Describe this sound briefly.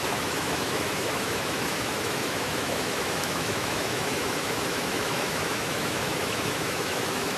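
Steady rushing of a small forest stream flowing over rocks.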